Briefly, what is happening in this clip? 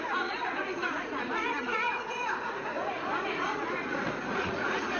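Several people talking over one another at the same time, a steady hubbub of overlapping voices with no single voice standing out.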